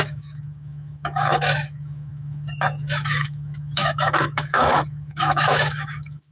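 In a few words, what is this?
spoon stirring pan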